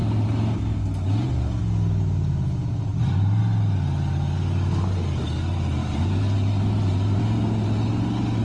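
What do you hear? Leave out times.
Off-road vehicle's engine working a rough trail, its revs rising and falling over and over as the throttle is fed in and backed off.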